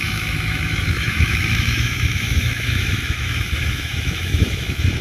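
Distant Fiat 640 diesel tractor running as it pulls a rotavator through the field, heard under an uneven low rumble of wind on the microphone.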